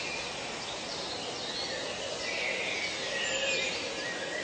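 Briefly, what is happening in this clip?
Nature ambience.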